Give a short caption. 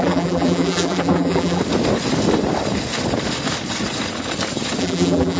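Metal shopping cart rolling over asphalt, its wire basket and plastic-and-metal frame rattling loudly and continuously over the pavement.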